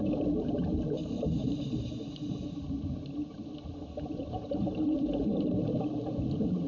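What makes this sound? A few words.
scuba bubbles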